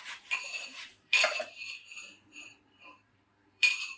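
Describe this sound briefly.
Metal pestle clinking and scraping in a metal mortar.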